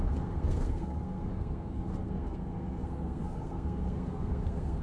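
A LiAZ 5292.67 city bus under way, heard from inside the passenger cabin: its compressed-natural-gas YaMZ-53624 engine runs at a steady hum with road noise.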